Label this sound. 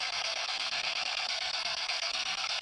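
static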